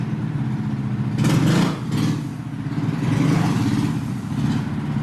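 DTV Shredder's small gas engine running while the tracked machine is manoeuvred in a garage, with a brief louder surge about a second in.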